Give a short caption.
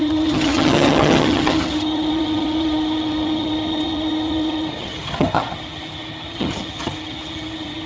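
An electric motor runs steadily with a constant hum and a high whine.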